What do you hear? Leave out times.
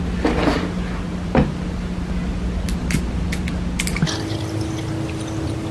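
Tableware set down on a table with a few sharp knocks.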